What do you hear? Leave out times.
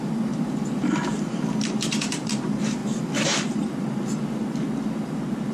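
Socket ratchet and click-type torque wrench clicking on the crankshaft bolt of a harmonic balancer as it is tightened toward its 80 ft-lb torque.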